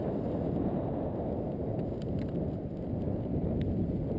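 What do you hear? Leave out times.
Steady rumble of a blokart rolling fast over beach sand, wind and frame vibration picked up through the camera mount, with scattered small knocks.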